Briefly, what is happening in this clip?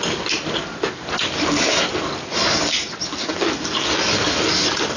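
Eating at the table: cutlery clinking and tapping on dishes in a steady run of small clicks, with chewing and mouth sounds.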